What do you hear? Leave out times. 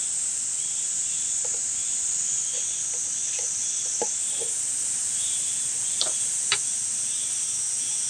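Steady high-pitched chorus of insects such as crickets or cicadas.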